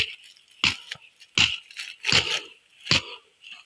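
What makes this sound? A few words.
plastic sheet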